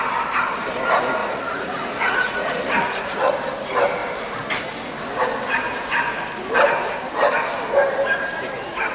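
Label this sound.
dog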